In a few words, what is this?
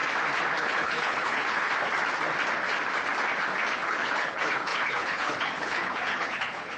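applause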